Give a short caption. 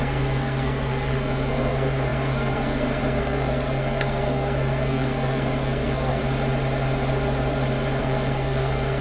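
Steady hum of an electric fan motor.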